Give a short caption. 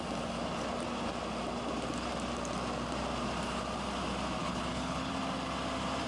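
John Deere 310J backhoe loader's diesel engine running as the machine moves, its pitch rising and falling.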